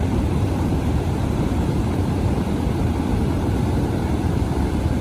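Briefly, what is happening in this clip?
Muddy Mekong River water churning over the Sopheakmit Waterfall rapids: a loud, steady roar of rushing whitewater, heaviest in the low rumble.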